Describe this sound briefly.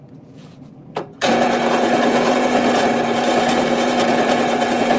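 A few light knocks.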